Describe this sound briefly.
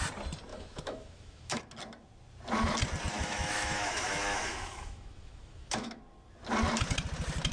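Riding mower's small gasoline engine being cranked over by its starter in several broken bursts while a spray can is aimed into the intake.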